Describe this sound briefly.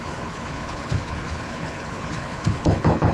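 Pestle knocking in a mortar, pounding sambol ingredients: a few single knocks.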